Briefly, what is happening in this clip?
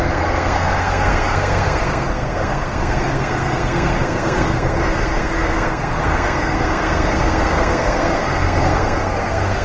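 Motorcycle engine running at a steady cruising speed, heard from the rider's seat, under a steady rush of wind and road noise.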